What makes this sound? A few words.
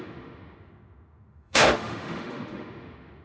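rifle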